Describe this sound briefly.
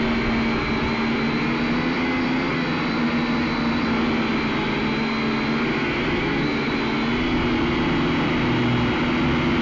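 Syma X5C toy quadcopter in flight, its four brushed motors and propellers giving a loud, steady buzzing whine, heard through the drone's own onboard camera.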